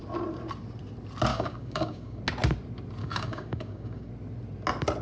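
Plastic measuring cups clicking and knocking against the rim of a plastic mixing bowl as coconut flour is tipped in. There are a handful of sharp taps; the loudest come about one and a half seconds in and again near the end.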